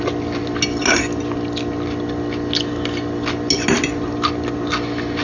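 Cutlery clinking against a plate: one sharp clink about a second in and two close together near the four-second mark, with a few lighter ticks, over a steady low hum.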